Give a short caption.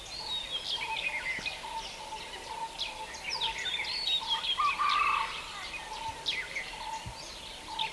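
A chorus of birds calling and chirping, with quick high chirps and trills over a steady run of short, evenly spaced mid-pitched pips.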